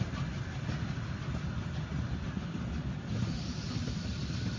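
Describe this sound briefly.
Three-cylinder Baden G 12 (DR class 58) steam locomotive working a train.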